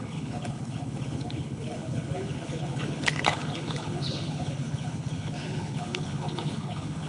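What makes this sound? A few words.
ambience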